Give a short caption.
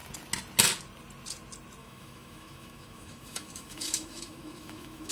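Scattered small clicks and crinkles as fingers and tweezers handle a small clear plastic bag of SMD parts and press it into a plastic SMD tape holder.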